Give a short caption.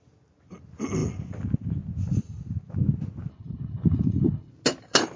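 Footsteps walking across grass and mulch, with the phone being handled.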